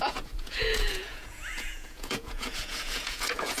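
A short laugh, then a serrated knife sawing through the crusty, overdone base of a banana damper on a plate, with a single sharp knock about two seconds in.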